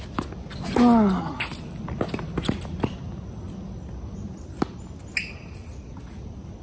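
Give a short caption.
Tennis rally.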